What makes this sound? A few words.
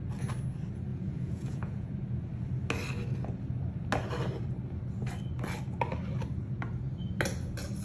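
cutting board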